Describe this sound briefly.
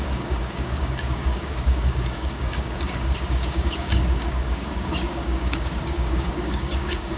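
Steel double-pointed knitting needles clicking lightly against each other as stitches are knitted, a scatter of soft irregular ticks.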